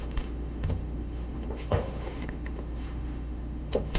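A few faint clicks and taps from a spatula and chopsticks against a foil-lined baking tray as baked fish is moved, the loudest about halfway through, over a faint steady hum.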